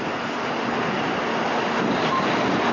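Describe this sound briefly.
A Peterbilt semi tractor pulling a dry-van trailer drives slowly past, the diesel running under a continuous rumble of tyres and chassis, with many irregular knocks and rattles from the rolling trailer.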